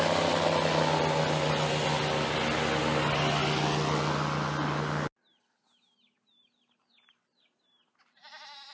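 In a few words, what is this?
airboat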